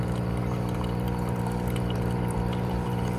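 Single-serve pod brewer running mid-brew: its pump gives a steady hum while hot chocolate pours into a stainless travel mug.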